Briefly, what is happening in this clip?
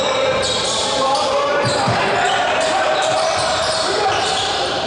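Indoor basketball game: a ball bounced on the hardwood court, short sneaker squeaks during the run of play, and a steady hubbub of indistinct voices, all echoing in the gym.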